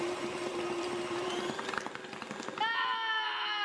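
Electric mixer running, beating banana bread batter: a steady motor hum with a fast rattle from the beaters. Near the end a child lets out a high, drawn-out vocal sound over it.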